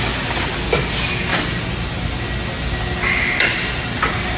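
Factory-floor ambience: a steady low rumble with a few scattered metallic clanks and knocks, the sharpest about three and a half seconds in.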